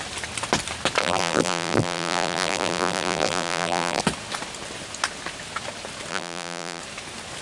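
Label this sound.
rain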